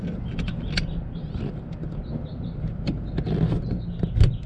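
Scattered light clicks and taps from hands fitting a carburetor and its mounting parts onto a small motorcycle engine's intake manifold, over a steady low hum.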